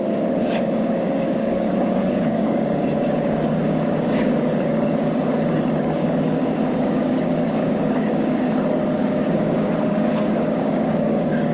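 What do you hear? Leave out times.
Tractor engine running steadily, its note drifting slightly up and down.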